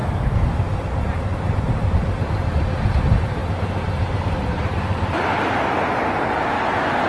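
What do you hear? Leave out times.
Road traffic.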